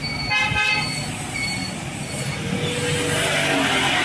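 A vehicle horn sounds twice in quick succession, two short honks about half a second in. Then the noise of a passing vehicle swells, loudest near the end, and fades.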